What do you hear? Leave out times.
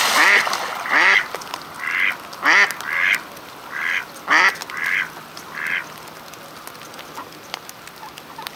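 Hen duck, the live decoy hen, quacking in a long series.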